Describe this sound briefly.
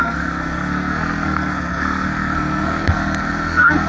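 Kawasaki 450 dirt bike's single-cylinder four-stroke engine running under way, revved up and down again and again.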